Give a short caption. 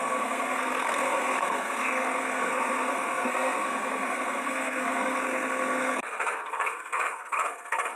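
Engine sounds running steadily in three abruptly cut segments.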